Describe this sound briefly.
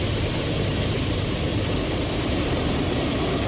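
Norfolk Southern freight train passing close by: the lead GE C40-9W diesel locomotives run past with a steady engine hum.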